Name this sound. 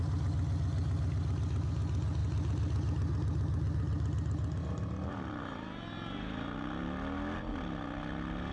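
motorcycle engine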